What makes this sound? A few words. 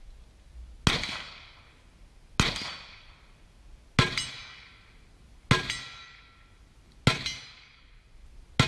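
gunshot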